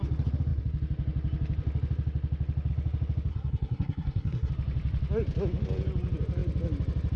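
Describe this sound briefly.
Royal Enfield motorcycle engine running at low speed with an even pulsing beat, the bike rolling slowly.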